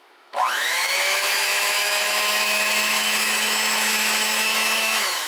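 Electric mixer starting up about half a second in, its motor whining quickly up to speed and then running steadily as the twin beaters churn crumbly cookie dough in a stainless steel bowl; it winds down and fades near the end.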